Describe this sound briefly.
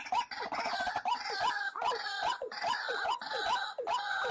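Waterbird calls.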